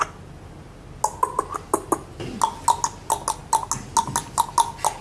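Clip-clop of galloping hooves imitated with quick tongue clicks, several a second in an uneven rhythm, pausing for about a second near the start.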